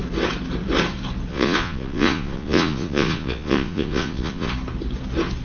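Close-up crunching of soft, crumbly ice being bitten and chewed: a quick, irregular run of crisp crunches, about two a second, over a low steady hum.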